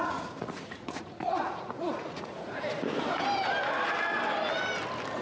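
Tennis ball struck with racquets in a rally, a few sharp hits spaced well over a second apart, over faint background voices.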